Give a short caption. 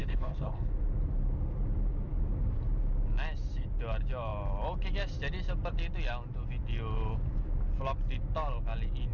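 Steady cabin drone of a Suzuki Karimun Wagon R's 1.0-litre three-cylinder engine and its tyres at highway cruising speed, a deep, even rumble. Talking comes and goes over it.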